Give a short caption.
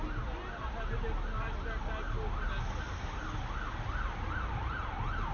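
Emergency-vehicle siren with a rapid up-and-down warble over a low rumble.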